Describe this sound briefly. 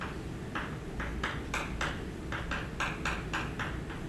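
Chalk writing on a blackboard: a run of short, irregular taps and scratches, one with each stroke of a letter, over a steady low hum.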